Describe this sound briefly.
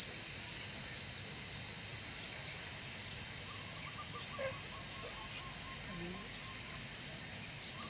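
Steady, shrill insect chorus that drops out for an instant a few times.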